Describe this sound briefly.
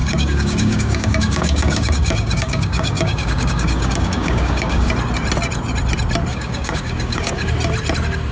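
Flat stirring stick scraping and clicking against the inside of a small metal paint tin, with rapid, uneven strokes, as silver metallic paint is mixed with thinner.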